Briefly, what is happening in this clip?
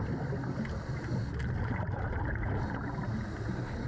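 Scuba regulator breathing heard underwater.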